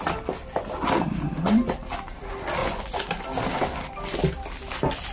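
A cardboard box being opened and a clear plastic bag crinkling as the flexible tripod inside it is handled and slid out, with scattered light clicks and taps.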